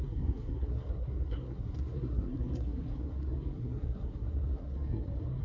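Steady low background rumble with a couple of faint ticks.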